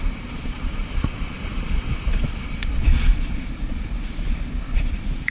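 Muffled underwater noise heard through a camera housing on a scuba dive: a steady low rumble with faint hiss, a brief rush of noise about three seconds in, and a sharp click shortly before the end.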